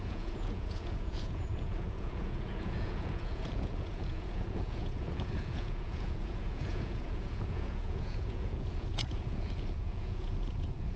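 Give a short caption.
Steady wind buffeting a moving camera's microphone, with a low rumble from travelling along a tarmac path.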